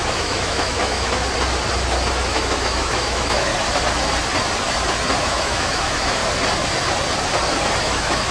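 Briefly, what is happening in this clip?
Steady rush of flowing stream water with a high, even insect drone over it.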